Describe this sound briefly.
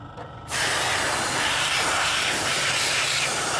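Air-powered spray gun hissing as it blasts a cleaning mist through a car's throttle body.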